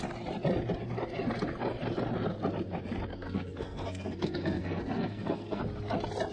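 Mountain bike rolling fast down a dry, rocky dirt trail: tyres crunching over loose soil and stones, with a constant clatter of small knocks and rattles from the bike as it is shaken over rocks.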